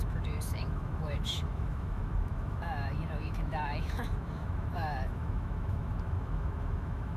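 Steady low rumble of a car's engine and road noise heard inside the cabin, with a few spoken words between about two and a half and five seconds in.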